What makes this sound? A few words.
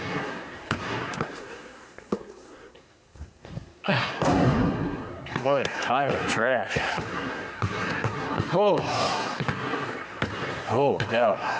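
basketball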